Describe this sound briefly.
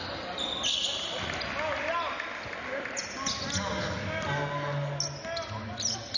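A basketball bouncing on a hardwood gym floor during play, the bounces ringing in a large gym. Indistinct voices of players and spectators run throughout.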